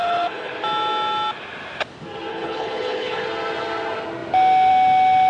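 Train air horn sounding a short blast, a slightly longer one, and then a long held blast near the end, over the steady noise of the passing train. A single sharp click comes about two seconds in.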